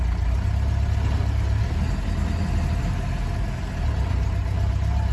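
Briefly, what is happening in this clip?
1948 Willys truck's engine running steadily at low speed as the truck drives along, heard from inside the cab as a low, even hum.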